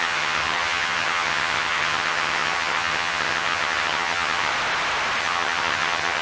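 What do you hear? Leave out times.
Steady loud rushing hiss of airflow and propellers picked up by the onboard camera of a radio-controlled OV-10A Bronco model gliding in on its landing approach.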